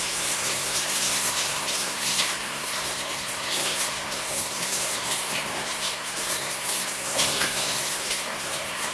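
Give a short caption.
Hand-held shower spray running steadily, the water splashing over a wet kitten and onto the tiled shower floor as she is rinsed.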